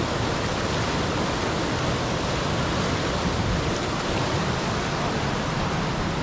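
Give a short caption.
Steady rush of whitewater in a steep, fast creek rapid.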